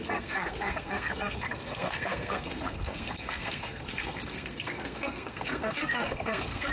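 Domestic geese dabbling their bills in shallow floodwater, a run of many quick splashes, with occasional honks among them.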